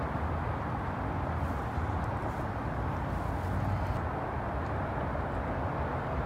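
Steady outdoor background noise: an even rushing hiss with a low hum beneath it and a few faint clicks, with no distinct event standing out.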